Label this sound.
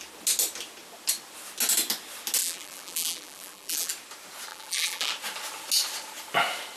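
hand tool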